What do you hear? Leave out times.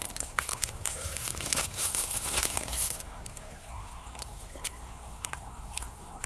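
Thin plastic food bag crinkling and crackling as it is handled.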